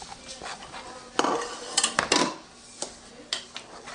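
Metal wire whisk beating cake batter in a plastic mixing bowl, clattering and tapping against the bowl, with the loudest run of strokes between about one and two seconds in, then lighter scattered taps.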